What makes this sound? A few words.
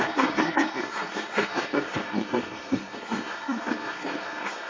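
freight train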